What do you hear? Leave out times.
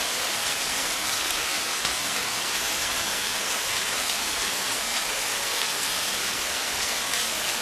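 Steady rain falling on pavement and shrubs.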